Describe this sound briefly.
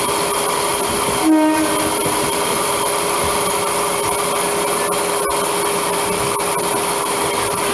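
Steady running noise inside a moving electric suburban (EMU) local train coasting through the station approach.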